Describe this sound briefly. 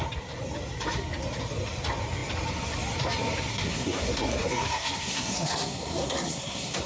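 BR Standard Class 4 tank steam locomotive rolling slowly past at close range, bunker first, with a low rumble and irregular clanks from its wheels and motion on the track.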